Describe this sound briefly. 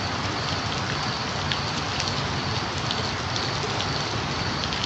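Steady rain falling, with scattered drips landing close by.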